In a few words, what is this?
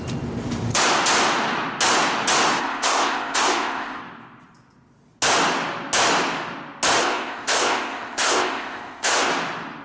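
pistol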